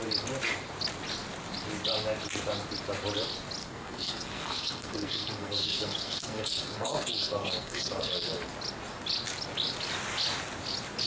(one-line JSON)
{"title": "Buzludzha, Bulgaria, Drone - In front of Buzludzha - monologue binaural", "date": "2019-07-15 15:47:00", "description": "A security man is reasoning on Bulgarian about the building and the state of the society in Bulgarian. The swallows are singing, some cars in the background of austrian tourists... this recording is made more or less at the same time like the other one with binoural in ear microphones...", "latitude": "42.74", "longitude": "25.39", "timezone": "Europe/Sofia"}